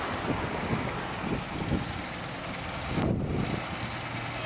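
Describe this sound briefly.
1989 MCI Classic city bus's diesel engine running as the bus drives slowly into a garage bay.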